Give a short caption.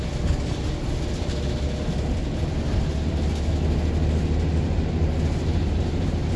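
Engine of Transdev Keighley single-deck bus 1808 heard from inside the passenger saloon while under way.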